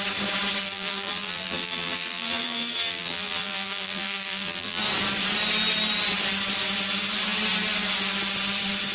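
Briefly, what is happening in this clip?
Multirotor drone's electric motors and propellers running steadily in flight: a low hum with a high whine above it, their pitch wavering slightly up and down.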